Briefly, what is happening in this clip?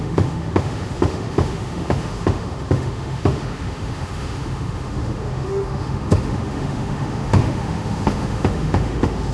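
Meat cleaver chopping roast pork on a round wooden chopping block.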